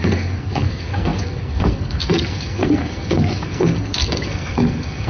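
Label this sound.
footsteps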